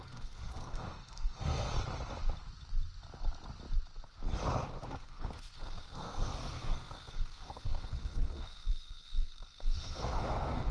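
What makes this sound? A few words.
handling noise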